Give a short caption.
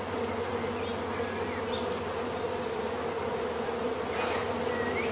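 Steady buzzing hum of a large mass of honey bees, from a queenless, broodless shook swarm of young bees confined in a screened swarm box.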